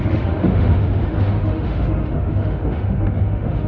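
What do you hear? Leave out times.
Cabin noise of an ER9p electric multiple unit running at speed.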